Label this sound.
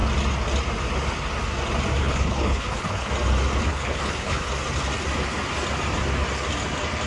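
bulldozer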